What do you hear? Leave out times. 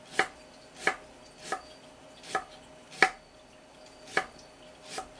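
Kitchen knife slicing peeled ginger thin on a wooden cutting board, each cut ending in a sharp knock of the blade on the wood.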